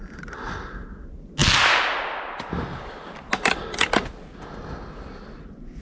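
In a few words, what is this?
rifle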